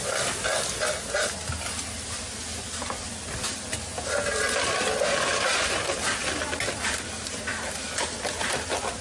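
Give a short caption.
Sweet potato fries tossed and stirred in a stainless steel bowl, clattering against the metal in several bouts, over a steady low hum.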